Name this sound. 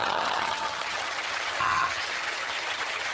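audience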